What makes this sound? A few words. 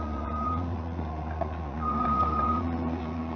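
forwarder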